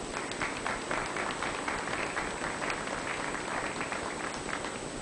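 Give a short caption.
A small audience applauding.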